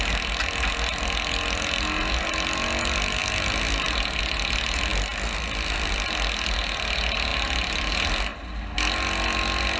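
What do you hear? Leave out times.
Citroën 2CV cross car's air-cooled flat-twin engine running hard at racing revs, heard from inside the cabin under a dense noise of the car driving over the dirt track.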